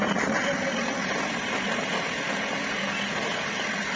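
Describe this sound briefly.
Small gas blow torch with a brass nozzle burning steadily, its flame giving a constant hiss, with a faint low hum underneath.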